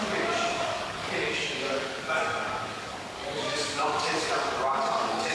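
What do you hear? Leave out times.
Many people talking at once in a large, echoing gym hall, with a few sharp knocks among the voices.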